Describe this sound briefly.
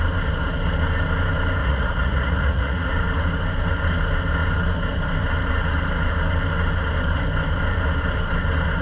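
Ministock speedway race car engine idling steadily.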